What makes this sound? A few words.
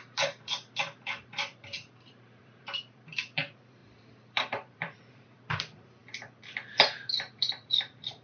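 screwdriver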